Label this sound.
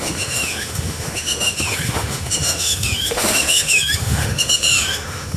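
animal calls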